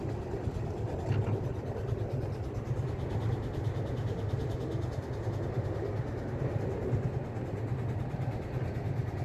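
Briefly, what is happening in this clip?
Miniature steam train running on its narrow-gauge track: a steady rumble and clatter from the wheels and the locomotive, heard from the car just behind the engine.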